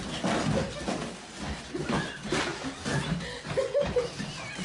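Boston terrier tearing at a cardboard box: repeated ripping, scraping and rustling of cardboard.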